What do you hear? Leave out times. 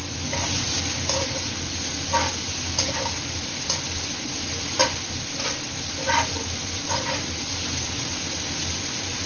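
Chopped cabbage and carrot stir-frying in a wok on a gas burner: a steady sizzle, with a spatula scraping and knocking against the pan at irregular intervals.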